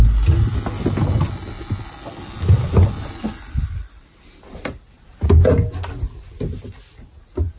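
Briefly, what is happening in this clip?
Irregular knocks, bumps and rustling from handling a Hotpoint spin dryer as its laundry is changed over. Two louder thumps stand out.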